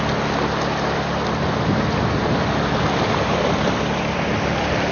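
Rushing river water with the steady hum of a small generator engine running on an electrofishing pontoon boat.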